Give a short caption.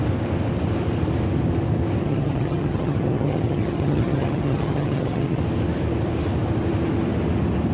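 A boat's engine running steadily with a constant hum, over water rushing past the hull and wind on the microphone.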